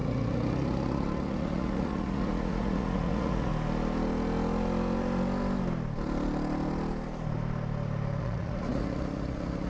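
Honda CL500's 471 cc parallel-twin engine pulling the bike along, its pitch climbing for several seconds under acceleration, then dropping sharply about six seconds in at an upshift and running on steadier.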